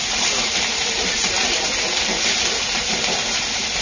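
Diced onions frying in butter in a pan on the hob, a steady soft sizzle and crackle.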